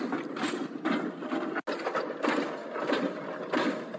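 Replica of Trevithick's Pen-y-Darren steam locomotive running, its single-cylinder engine, flywheel and gearing working in a regular mechanical beat of about three strokes every two seconds.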